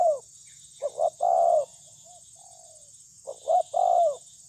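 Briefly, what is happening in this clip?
Spotted dove cooing.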